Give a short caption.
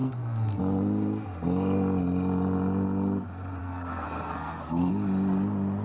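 A Moskvich 412 rally car's engine revving hard, its pitch rising and falling again and again as the car is thrown sideways through the corners, with rough tyre and gravel scrape beneath.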